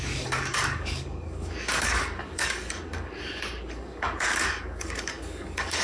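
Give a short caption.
Scattered knocks, clicks and rustles of someone moving about and handling a pair of aluminium crutches.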